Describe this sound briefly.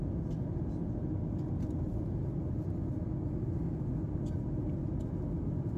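Steady cabin noise of a Boeing 737-8 in flight, heard from a window seat: a constant low drone of its CFM LEAP-1B engines and the airflow past the fuselage.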